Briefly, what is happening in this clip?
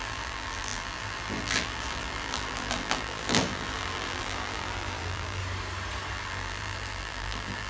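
Handheld electric heat gun blowing steadily as it warms a vinyl stripe decal on a car bonnet to lift it off, with a low hum beneath. A few sharp clicks and knocks are scattered through.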